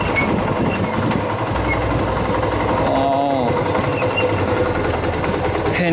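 Motorcycle running at low speed on a dirt track, heard from a camera on the rider, a steady engine and road noise. A brief voice sounds about halfway through.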